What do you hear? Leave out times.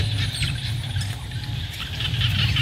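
Outdoor ambience among trees: a steady high-pitched chorus full of small rapid crackles, over a low rumble.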